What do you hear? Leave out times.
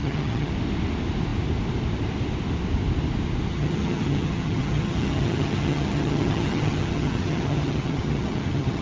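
Heavy storm surf breaking over rocks and sea stacks.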